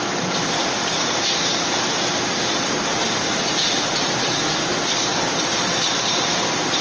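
Steady, loud machinery noise with a few faint clicks on top.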